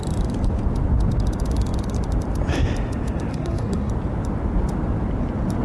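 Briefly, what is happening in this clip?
Fishing reel clicking in quick runs of fine ticks while a hooked carp is played on light tackle, over a steady low rumble.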